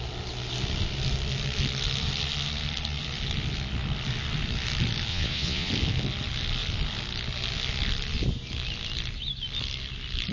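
A pack of Honda NSF racing minibikes' small engines buzzing as they lap the circuit, revving up and down through the bends in a continuous, overlapping drone.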